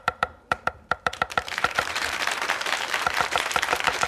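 Cleaver chopping soaked dried tangerine peel on a wooden cutting board. Even strokes about seven a second speed up about one and a half seconds in to a fast, continuous rattle of chops, each stroke with a brief ring.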